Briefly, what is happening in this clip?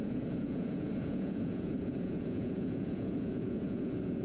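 Twin electric ducted fans of a Freewing A-10 RC jet running steadily in flight, a loud dense rush heard from a camera inside the cockpit.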